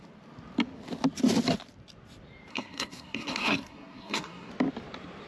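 Crabs and ice being stirred by hand in a plastic container: a string of short sharp clicks and rattles of shells and ice.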